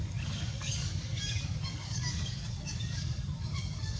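Many short, high chirps from small birds, over a steady low rumble.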